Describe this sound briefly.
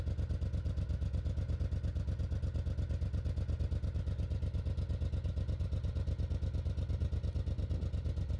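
Suzuki Intruder 1500 LC's V-twin engine idling steadily through its exhaust, with an even, throbbing pulse and no revving.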